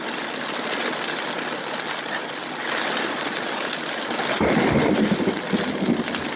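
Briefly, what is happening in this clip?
Heavy rain pouring steadily.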